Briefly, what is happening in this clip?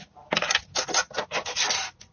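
Handling noise from a homemade earphone headband being handled and laid on a tabletop: scattered sharp clicks and knocks.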